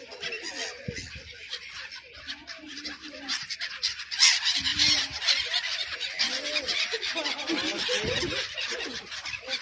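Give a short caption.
A flock of sea birds crowding in to be hand-fed, calling and squawking without a break, with many calls overlapping.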